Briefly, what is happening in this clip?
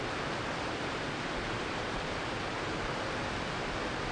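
Heavy tropical rain pouring down, a steady hiss, with water streaming off the edge of a roof.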